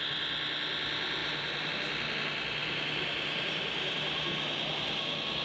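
Scale radio-controlled MAN 8x8 hook-lift truck driving with a load of soil: a steady high whine from its electric drive and gearbox that rises slightly in pitch, over a low steady hum.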